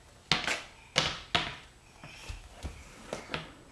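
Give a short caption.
Toy plastic dustpan and broom knocking on a hardwood floor.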